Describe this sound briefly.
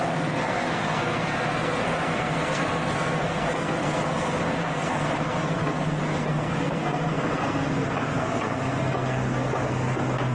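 Deltic 55002's twin Napier Deltic two-stroke diesel engines drone under power as the locomotive passes.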